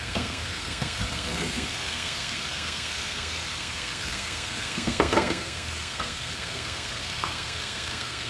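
Thin-sliced beef brisket sizzling steadily on a grill pan over a portable gas stove, with a few light clicks of tongs and chopsticks on the pan.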